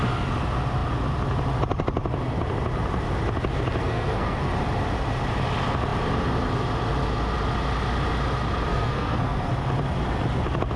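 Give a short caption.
Motorcycle engine running steadily on the move, with a steady low rumble and wind on the microphone, amid street traffic.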